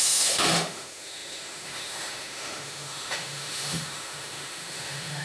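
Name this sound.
frying food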